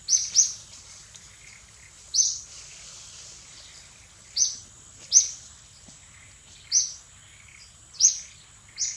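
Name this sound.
bird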